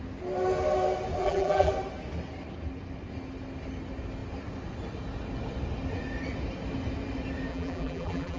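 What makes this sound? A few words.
train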